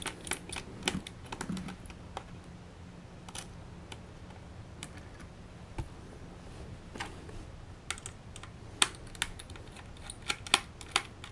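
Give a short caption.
Clusters of small, sharp clicks with quiet pauses between, from a small screwdriver working the screws that hold a laptop's steel hard-drive case to the chassis.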